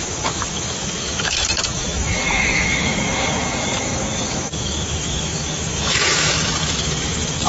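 Steady high chirring of insects, with a brief swishing rush a little past the middle as a spinning rod is cast and line pays out.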